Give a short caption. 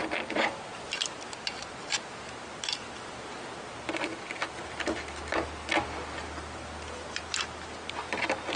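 Scattered sharp clicks and light knocks of hands working a rubber top radiator hose and its metal spring clamp onto the radiator neck, at irregular intervals.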